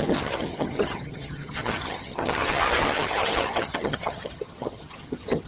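Water splashing loudly beside a boat's hull as a hooked mahi-mahi thrashes at the surface while being brought aboard, peaking about two and a half seconds in for about a second. Sharp knocks and clatter from the boat come and go around it.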